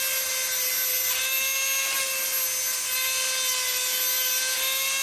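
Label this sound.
rotary tool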